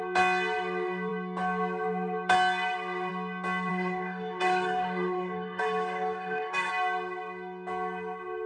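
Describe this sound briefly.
Church bells ringing up close in the belfry. The clappers strike in an even, rapid succession, and each stroke rings on over a steady low hum from the bells.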